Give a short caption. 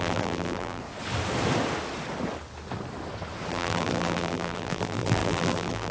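Small waves breaking and washing up a sandy beach close to the microphone.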